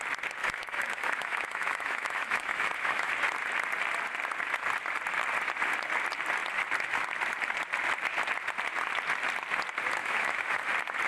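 A large audience applauding: many hands clapping at once in a dense, steady ovation.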